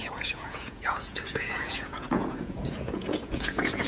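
Hushed whispering voices with a few faint handling clicks.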